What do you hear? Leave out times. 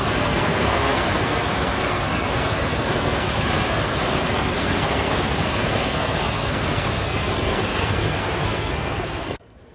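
Steady rushing of the churning wake and wind off the stern of a motor yacht under way, with low engine rumble underneath.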